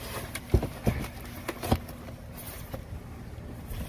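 A heavy black stone tea tray handled and turned over on foam packaging: four dull knocks, the loudest about three quarters of a second in, over a low steady rumble.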